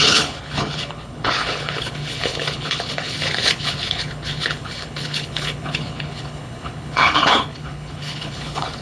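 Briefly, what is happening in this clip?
Thin fluted metal baking molds clinking and scraping against each other as they are handled, with brown kraft paper rustling as greased squares are pressed into them.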